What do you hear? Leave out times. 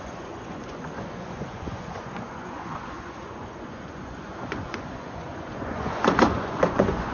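Road traffic passing one car after another in the lanes alongside, each pass swelling and fading.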